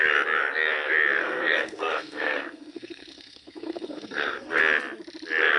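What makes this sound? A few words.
frog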